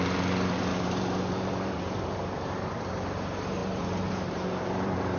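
Lawn mower engine running steadily while cutting grass, with an even low hum.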